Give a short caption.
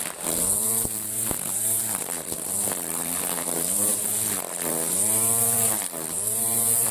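String-line grass trimmer (strimmer) cutting long, lush grass.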